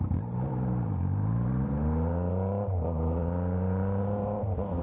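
Motorcycle engine easing off, then accelerating up through the gears: the pitch dips about a second in, climbs, and drops back at two upshifts, near three seconds and near five.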